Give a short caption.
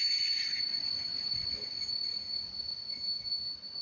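Wheels of a Polregio regional passenger train squealing as the coaches roll along the platform.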